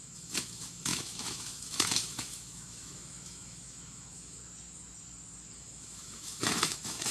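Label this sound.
bird wings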